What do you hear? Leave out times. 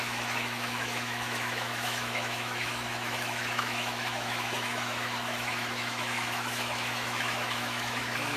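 Aquarium filter water trickling and splashing steadily into the tank, over a steady low hum from the pump.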